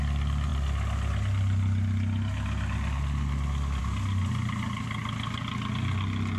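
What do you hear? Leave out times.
Diesel engine of a heavily loaded lorry running steadily.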